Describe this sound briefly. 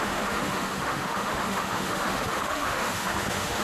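Bus engine running on the move with steady road and tyre noise, heard from inside the cab.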